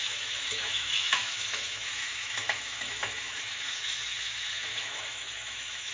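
Diced potatoes, onions and tomato sizzling in hot oil in a skillet, with a steady hiss. They are stirred with a metal spoon that clicks and scrapes against the pan several times.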